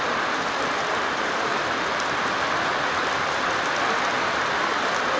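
Rain falling steadily on the wet paved ground and tracks, an even hiss with a few faint drop ticks.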